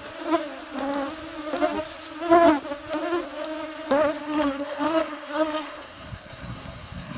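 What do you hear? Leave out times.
Flying insects buzzing close by, the drone swelling and wavering in pitch as they pass.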